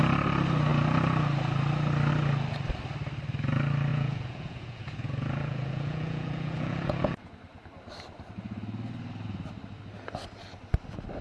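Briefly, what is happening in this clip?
Quad bike (ATV) engines running and revving as the quads work through deep mud, the pitch rising and falling with the throttle.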